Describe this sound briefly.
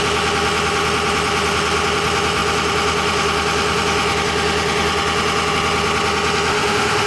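Ford F550 Super Duty's 6.0-litre V8 turbo diesel running steadily at idle while the truck's hydraulic aerial boom lifts the bucket.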